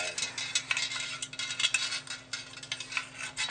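Flat steel recoil spring scraping and clicking against a cast aluminium snowmobile recoil housing as the housing is turned and the spring is fed inside, a fast, irregular run of light metallic ticks.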